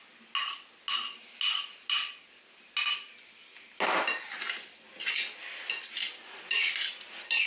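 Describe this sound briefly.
Metal spoon clinking and scraping in a glass bowl as sauce goes into a chopped salad and is stirred through it.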